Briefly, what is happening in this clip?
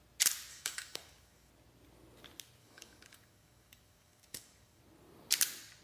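Self-adjusting spring-loaded wire stripper clicking as it is worked on insulated wire.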